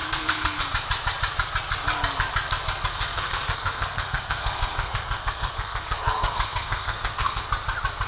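An engine idling steadily with a regular beat of about six pulses a second, slowly fading.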